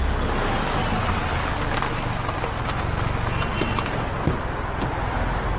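City street ambience, a steady hiss of distant traffic. A single sharp click about four seconds in as a car door is unlatched and swung open, with a couple of light knocks near the end.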